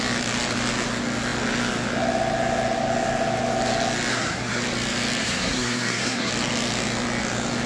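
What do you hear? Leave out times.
Electric pet clippers running with a steady hum while shaving matted fur off a cat.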